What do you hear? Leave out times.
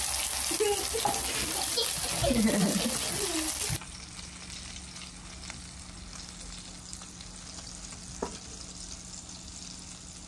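Donggeurangttaeng (meat patties, some dipped in egg) frying in oil in a pan, a steady sizzle.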